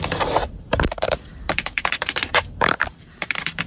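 Long acrylic fingernails scratching briskly across a car's grained door-panel trim for the first half second or so, then tapping it in a run of sharp, irregular clicks.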